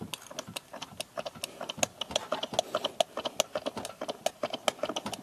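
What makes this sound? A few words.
fluid pump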